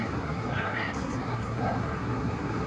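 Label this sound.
car engine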